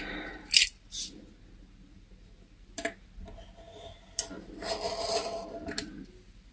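Circle cutter being worked on paper: faint clicks as the tool is handled and set down, and a short stretch of the blade scratching through the paper about four and a half seconds in.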